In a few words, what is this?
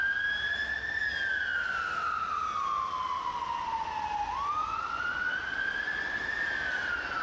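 fire engine siren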